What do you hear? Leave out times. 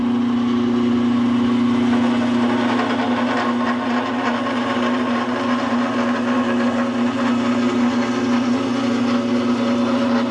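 Band saw fitted with a half-inch Wood Slicer blade resawing a slab off a rosewood block: a steady motor hum under the broad noise of the blade cutting.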